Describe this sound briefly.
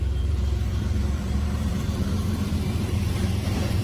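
Union Pacific diesel freight locomotive's air horn sounding a multi-note chord: two short blasts.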